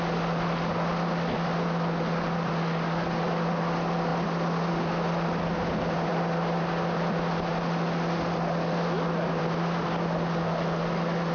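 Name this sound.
jet ski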